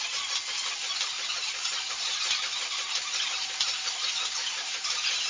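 Steam engine machinery running in the engine house: a steady hiss with a faint, even clicking of about four to five a second.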